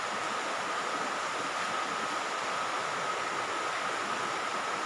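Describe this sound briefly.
Steady hiss with a thin steady whine running through it, unchanging throughout; no separate strokes or knocks stand out.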